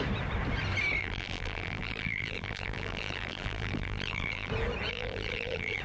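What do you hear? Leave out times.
A flock of birds calling over and over in short, high calls, over a steady low rumble.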